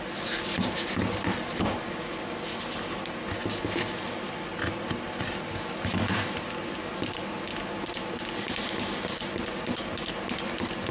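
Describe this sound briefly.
Metal internal parts of a Dewalt DCH273 rotary hammer being handled and seated into the plastic gearbox housing: scattered clicks and knocks.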